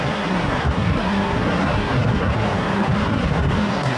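Surf: waves crashing on the shore as a steady wash of noise, with wind buffeting the microphone in an uneven low rumble.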